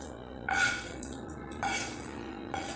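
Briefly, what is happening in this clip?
Cooked brinjal being scraped out of a non-stick frying pan onto a steel plate: a handful of short scrapes and clinks of the pan against the plate.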